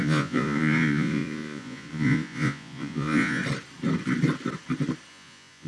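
Electric hand mixer whirring as it whisks egg whites in a bowl toward soft peaks, with a dog growling at the noise. The sound is uneven, surging and breaking up from about two seconds in.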